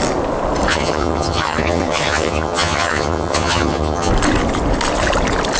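Irregular sloshing and splashing of footsteps wading through shallow water over a rocky coral reef flat.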